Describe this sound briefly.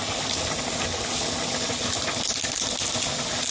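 Food sizzling in a kadai over a wood fire, a steady hiss.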